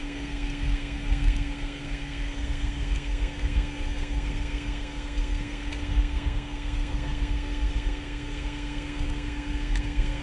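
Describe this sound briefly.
A boat's motor running at a steady speed, a constant hum over a rumbling low end.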